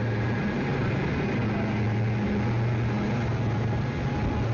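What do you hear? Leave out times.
Speedboat with twin outboard motors running at speed, a steady engine drone mixed with the rush of the wake.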